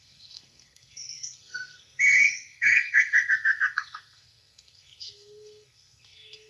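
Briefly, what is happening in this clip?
Tataupa tinamou (lambu pé-roxo) calling.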